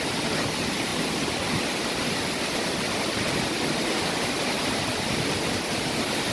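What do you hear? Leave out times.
Asenema Waterfall, a tall, narrow fall of water, pouring steadily: an unbroken rushing hiss of falling water.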